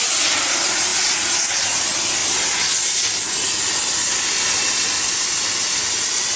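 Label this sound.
gas torch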